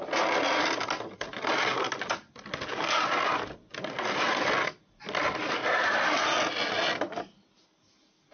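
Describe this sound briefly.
Cardboard box and clear plastic blister packaging being handled and pulled apart.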